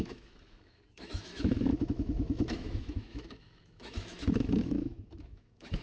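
Four-wheeler (ATV) engine revving in four surges as the throttle is opened and eased off, with quieter dips between.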